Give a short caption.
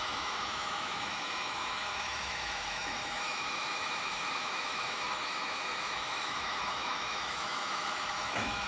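Ace electric heat gun running steadily, blowing hot air to shrink heat-shrink tubing over a crimped copper ring terminal.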